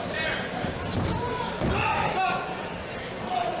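Two heavy thuds in a boxing ring, about two-thirds of a second apart, as the fighters exchange blows.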